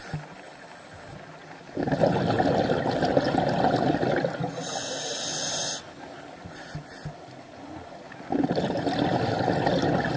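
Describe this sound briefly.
Scuba diver breathing underwater through a regulator.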